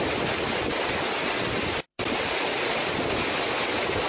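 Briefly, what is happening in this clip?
Cyclone-force wind and heavy rain lashing trees.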